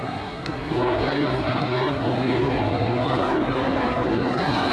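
Jet aircraft engine noise overhead: a steady rumble that swells about a second in and stays up.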